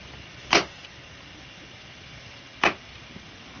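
Two sharp hand claps about two seconds apart, made as sync marks for lining up separately recorded audio and video.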